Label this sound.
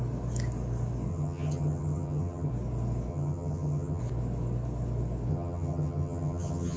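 pencil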